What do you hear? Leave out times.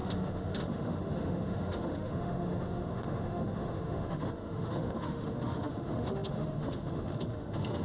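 Steady engine and road noise heard inside a vehicle's cab while driving in traffic.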